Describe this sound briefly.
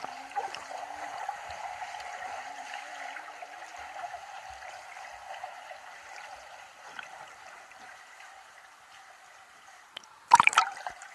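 Swimming-pool water heard through a submerged camera: a steady muffled rushing and gurgling from the swimmer's strokes and kicks.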